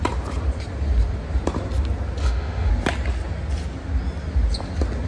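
Tennis balls struck by rackets in a baseline rally: a sharp, loud pock about a quarter second in and another about three seconds in from the near player's groundstrokes, with fainter pocks between from the bounces and the far player's shots. A steady low rumble runs underneath.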